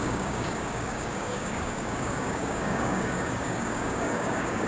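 Steady outdoor night ambience: an even low rumble of noise, with a faint steady high tone above it.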